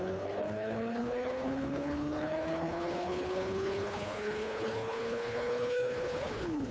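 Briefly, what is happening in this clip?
2023 BMW S1000RR's inline-four engine pulling at full throttle in fifth gear on a chassis dyno.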